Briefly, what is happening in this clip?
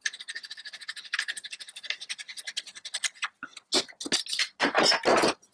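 An AR-15 barrel nut being spun by hand onto the upper receiver's threads: rapid light metallic scratching and ticking.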